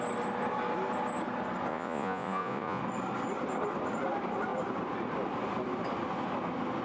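JR E231 series electric train running along the track, heard from inside a passenger car: a steady running rumble with a faint steady whine.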